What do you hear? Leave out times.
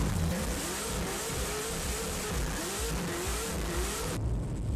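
LSX V8-swapped BMW M4 drift car engine, naturally aspirated, heard from inside the cabin.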